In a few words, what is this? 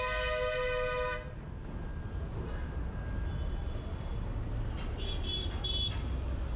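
bus horn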